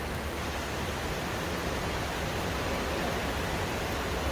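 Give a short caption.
Heavy rain falling steadily on forest foliage as an even hiss, with strong wind. A few brief low thumps of wind buffeting the microphone.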